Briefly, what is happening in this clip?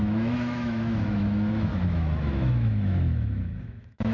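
Off-road 4x4 engine revving hard, its pitch repeatedly climbing and dropping as the vehicle claws up a steep muddy slope.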